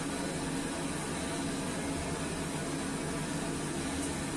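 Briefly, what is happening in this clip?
A five-bell church peal tuned in E-flat (the Italian 'concerto'), rung by rope, with all five bells sounding together in a continuous, overlapping ringing. The bells were cast by Pruneri of Grosio in 1892 and 1900 and by Ottolina of Seregno in 1951.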